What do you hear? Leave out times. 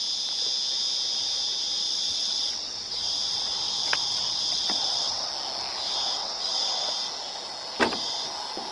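Chorus of cicadas droning steadily in a high pitch, briefly dropping out a few times, with scattered clicks and knocks of camping stove gear and a plastic bottle being handled.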